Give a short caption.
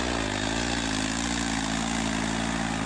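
New Holland tractor's diesel engine running hard under heavy load as it drags a harrow through ploughed soil, its pitch wavering and pulsing.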